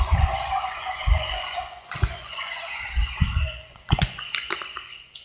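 Handheld phone camera being moved about: gusts of wind rumble on the microphone and there are several knocks and clicks of handling, over a background hiss that fades away about four and a half seconds in.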